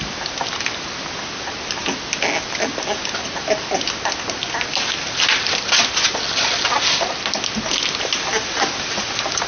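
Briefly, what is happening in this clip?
Welsh Springer Spaniel puppies play-fighting: scattered scuffling and scratching of paws on a fleece blanket, with a few brief squeaks.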